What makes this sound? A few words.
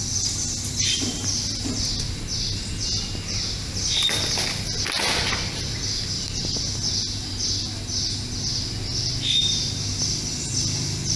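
ambience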